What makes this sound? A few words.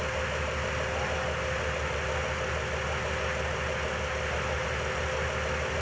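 armoured vehicle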